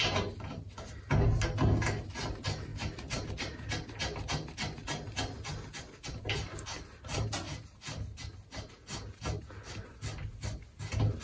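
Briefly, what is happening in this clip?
Metal clicks, knocks and scraping as a coilover shock absorber's top eye is offered up to a steel shock mount on a tube chassis and a bolt is pushed through. The taps are short and irregular, with a few louder spells of scraping and handling.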